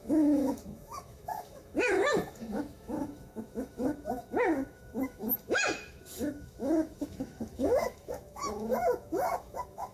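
Four-week-old golden retriever puppies calling: a busy string of short, pitched yips and little barks, several a second, the loudest about two and six seconds in.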